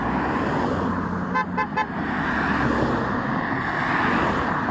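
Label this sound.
car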